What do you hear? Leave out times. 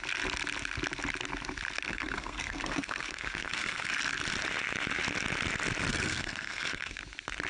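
Waterfall water rushing and spattering close by, a loud dense crackling hiss like heavy rain on a surface.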